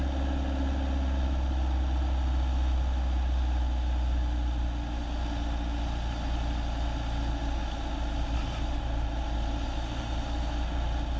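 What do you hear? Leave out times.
Single-engine Cessna's piston engine and propeller running steadily on final approach, the low engine note fading and the overall sound easing off as power comes back for the landing.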